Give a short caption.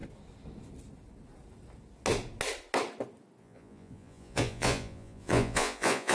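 A hammer tapping on a screwdriver held against the brush cap of a Makita cordless angle grinder. It comes in runs of sharp strikes with pauses between, as he tries to work loose a cap and brush holder that have melted fast into the plastic housing.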